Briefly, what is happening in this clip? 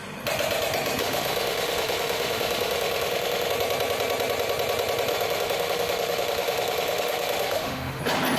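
Hydraulic rock breaker on a CAT backhoe loader hammering into rock in rapid, even blows.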